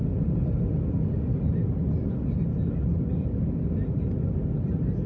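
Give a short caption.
Cabin noise of an Airbus A320 on its takeoff roll, heard from a window seat: the loud, steady rumble of the jet engines at takeoff power.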